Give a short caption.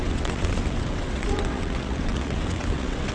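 Steady rain falling, mixed with the flow of the stream's water, as one continuous even noise.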